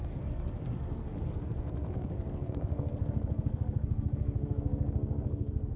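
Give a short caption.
Helicopter rotor and engine noise heard from inside the cabin.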